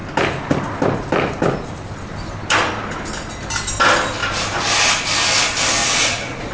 Nabeyamamachi, Nakama, Fukuoka, Japan - Wooden House Construction
A group of builders completing the frame of a modern wooden house.